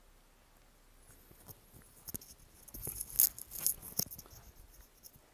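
Rustling and soft clicks of handling noise as a handheld phone camera is moved, loudest about three and a half to four seconds in.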